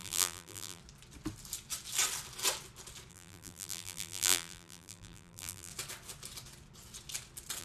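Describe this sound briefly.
Foil-wrapped trading card packs and card stacks being handled and gathered on a table.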